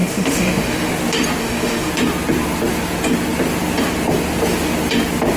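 A cooking utensil stirring diced mango in a nonstick frying pan, tapping and scraping against the pan in irregular clicks about one or two a second, as the mango cooks down with sugar and lemon into a jam.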